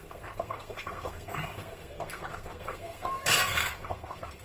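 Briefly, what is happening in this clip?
A metal ladle scraping and scooping steamed couscous in a clay dish, giving soft scattered scrapes and clicks.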